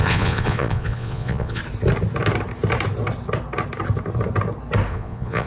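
A Light Seers Tarot deck being shuffled by hand: a rapid, uneven run of papery card clicks and flicks, with one sharper snap about four and a half seconds in.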